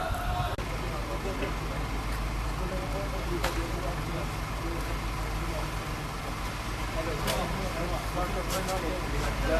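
A vehicle engine idling steadily, with faint, indistinct voices of people talking underneath and a few light clicks.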